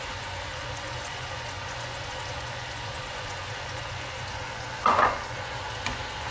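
Butter, brown sugar and honey sizzling softly in a saucepan over medium-high heat, with one sharp, briefly ringing clink about five seconds in.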